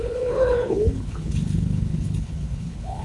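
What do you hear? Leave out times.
A domestic cat purring softly and steadily, with short meows over it.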